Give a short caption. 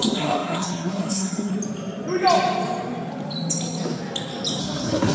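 Basketball game sounds in a large echoing gym: the ball bouncing on the hardwood floor, a few short high squeaks, and players calling out indistinctly.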